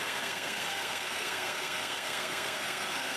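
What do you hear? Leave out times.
Homemade sawmill driven by an old golf cart's engine, running steadily with no change in pace.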